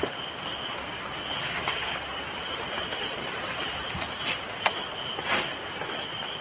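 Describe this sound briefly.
Steady chorus of insects, a continuous high pulsing trill with a fainter lower band, over faint rustling in the grass.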